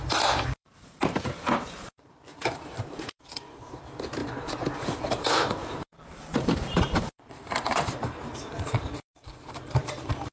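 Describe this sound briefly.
Food containers being handled and stocked: plastic and glass containers set down, lids pressed on and fitted, and packaging handled. It comes as a run of clicks, knocks and short rustles, broken by abrupt silent gaps.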